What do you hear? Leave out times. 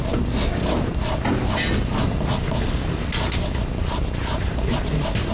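Graphite mechanical pencil scratching across paper in short, quick sketching strokes.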